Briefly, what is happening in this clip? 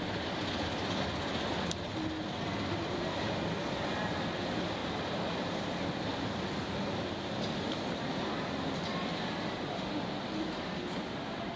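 Steady, even rumble and hiss of a long escalator running upward, carrying on without a break as the ride reaches street level, where outdoor city noise joins it.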